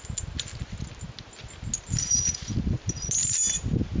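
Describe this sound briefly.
Rusty iron chain hanging against an oak trunk, clinking and jangling as it swings.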